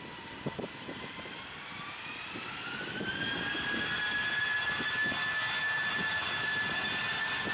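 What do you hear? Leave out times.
Airbus A320-family jet airliner's turbofan engines spooling up for takeoff.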